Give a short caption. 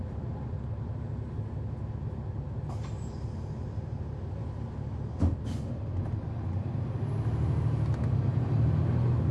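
Cummins ISL9 diesel engine of a 2011 NABI 416.15 transit bus, heard from the rear of the bus while under way, a steady low drone with the odd knock and rattle.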